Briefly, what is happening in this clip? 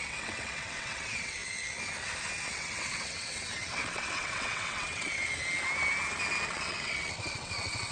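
Small motor of a homemade tracked model vehicle running steadily, making a high whine that wavers slightly in pitch, over the rattle of its chain-and-sprocket track drive.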